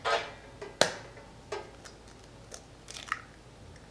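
A raw egg being cracked: sharp taps of the shell against a hard edge, the loudest about a second in, then the crackle of the shell being pulled apart as the egg drops into a plastic mixing bowl.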